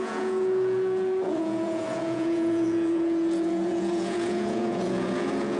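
Le Mans prototype race cars at speed, engines running at a steady high pitch. About one and a half seconds in the note steps to a new pitch, then holds before a rougher engine sound builds near the end.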